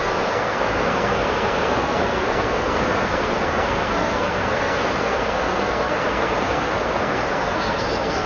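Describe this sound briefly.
Sea surf breaking on a rocky shore, a steady rushing mixed with wind.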